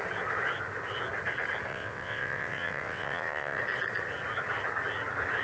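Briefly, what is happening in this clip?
Countryside ambience: a dense, steady, pulsing chorus of calling animals.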